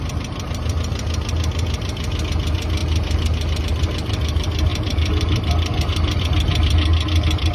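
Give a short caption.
Kia DOHC engine idling steadily with its oil filler cap off, a rapid, even ticking from the valvetrain carried over the low hum; the engine is sludged inside.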